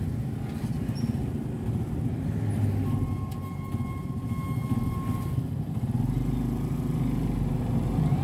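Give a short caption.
Road noise of a vehicle driving at speed, heard from inside the cabin: a steady low rumble of engine and tyres.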